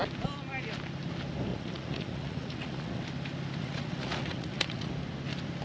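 Subaru's engine running steadily while the stuck car is coaxed over rocks on a dirt track, with wind buffeting the microphone.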